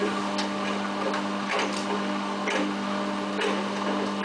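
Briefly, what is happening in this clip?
Samsung WF8804RPA front-loading washing machine turning its drum slowly with a steady hum while it tries to balance a single-item load before the inter spin.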